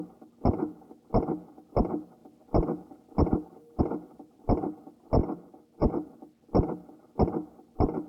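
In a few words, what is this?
music beat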